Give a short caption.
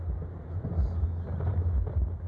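Fireworks display.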